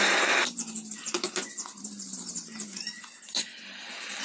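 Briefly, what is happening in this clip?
Small plastic clicks and taps from a lithium-ion cell and a plastic battery holder being handled.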